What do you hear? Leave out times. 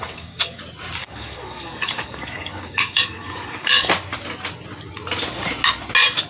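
Plates and a spoon clinking at a meal in scattered clicks and knocks.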